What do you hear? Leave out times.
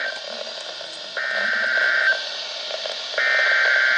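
Weather radio receiving an Emergency Alert System Severe Thunderstorm Warning. It plays three short bursts of buzzing SAME data-header tones.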